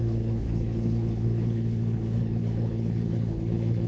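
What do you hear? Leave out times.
2013 Honda CBR600RR's inline-four engine idling steadily.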